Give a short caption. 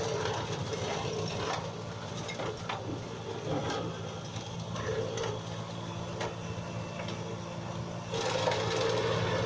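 Tehnos flail mulcher on an Antonio Carraro TRX 6400 tractor shredding dry grass and brush: the tractor engine runs steadily under load beneath a constant noisy churn of the flails, full of sharp snaps of stems being smashed.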